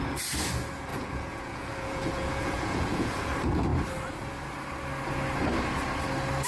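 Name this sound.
garbage truck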